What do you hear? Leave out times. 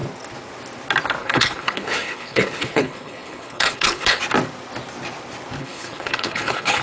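Plastic Lego bricks clicking and clattering as they are handled and pressed onto a baseplate: irregular sharp clicks.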